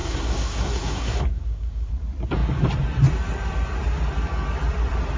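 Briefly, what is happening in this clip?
Electric motor of a 2016 Ford F-150 Platinum's panoramic moonroof sliding the glass panel open, a steady hum over the truck's idling engine.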